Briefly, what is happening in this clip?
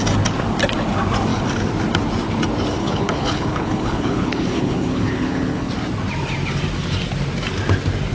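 Hand work lashing a rail to the wooden treehouse frame: scattered light knocks, clicks and rubbing as the rope is pulled and wrapped.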